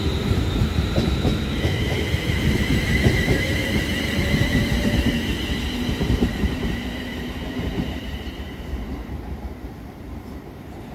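Two coupled Class 360 Desiro electric multiple units passing, with a steady high electric whine over wheel-on-rail rumble and rattle. The sound fades away from about eight seconds in as the train recedes.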